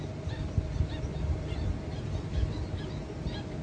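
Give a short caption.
Birds chirping in short repeated calls over a steady low hum.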